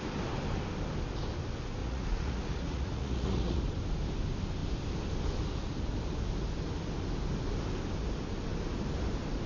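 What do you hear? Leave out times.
Ocean surf washing onto a beach.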